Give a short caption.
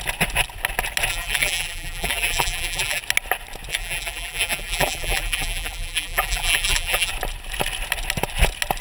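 Mountain bike riding fast down a loose gravel and rock trail: tyres crunching over stones, with a dense, irregular clatter and rattle of the bike over the bumps and a steady low rumble underneath.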